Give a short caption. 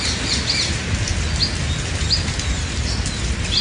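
Spice finches (scaly-breasted munias) giving short high chirps.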